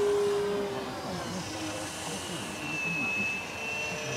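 Electric motor and propeller of a radio-controlled model plane in flight, a steady whine; a thin high-pitched tone joins about two and a half seconds in.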